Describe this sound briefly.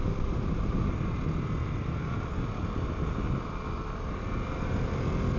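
Harley-Davidson Pan America Special's 60-degree V-twin running under way while accelerating, heard from the rider's seat with heavy wind noise on the microphone.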